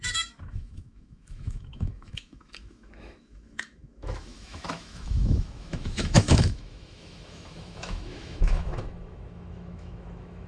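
Clicks, rustling and knocks as a small FPV quadcopter is handled and bumped about, with a loud clatter in the middle and a thump as it is set down on a hard tiled floor. After that a steady low hum runs on.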